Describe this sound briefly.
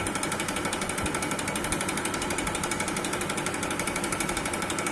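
Reciprocating piston pump running steadily, its strokes making a rapid, even mechanical knocking while it delivers water into the collecting tank.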